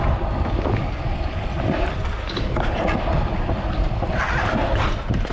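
Stunt scooter wheels rolling fast over a concrete skatepark bowl, a steady rumble with wind noise on the microphone. A few sharp knocks come near the end.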